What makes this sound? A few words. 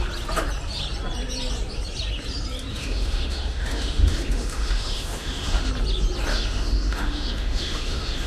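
pigeon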